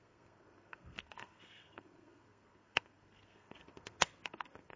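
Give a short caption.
Irregular taps, clicks and brief rustles from a tabby cat nosing and moving right against the camera, with three sharper knocks.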